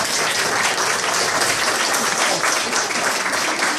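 Audience applauding, many people clapping at once.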